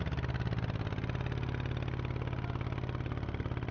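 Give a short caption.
Single-cylinder diesel engine of a two-wheel hand tractor running hard under load as it hauls a loaded rice trailer through deep sticky mud.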